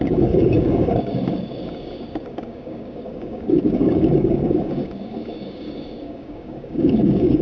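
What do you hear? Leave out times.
Scuba regulator breathing underwater.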